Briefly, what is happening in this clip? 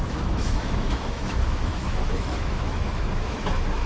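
Steady low rumble of city vehicle noise with a hiss on top and no single event standing out.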